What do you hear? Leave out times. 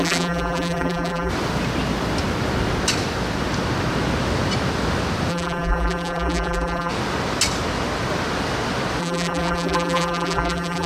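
Steady rushing of wind and rain, with a few sharp ticks now and then.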